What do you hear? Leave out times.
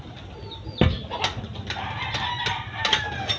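Chickens calling.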